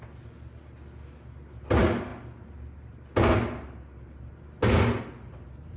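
Three loud, evenly spaced blows struck about a second and a half apart, each a sharp crack that rings out and fades in the reverberant church.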